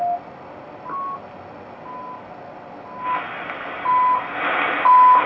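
Time-signal station CHU on 7.850 MHz received on a Harris RF-550 shortwave receiver: short beeps once a second, the second ticks, over shortwave band hiss. The first beeps shift in pitch as the receiver is tuned onto frequency, then they settle at one pitch. The hiss rises about halfway through, and the beeps grow louder as the station comes in.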